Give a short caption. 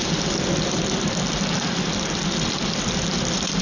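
Pigs in blankets frying in a pan: a steady sizzle.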